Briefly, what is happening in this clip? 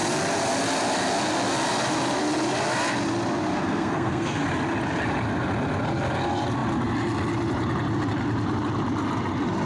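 A field of winged sprint cars racing together, their engines a loud, continuous din that swells and shifts in pitch as the cars pass and power through the turns.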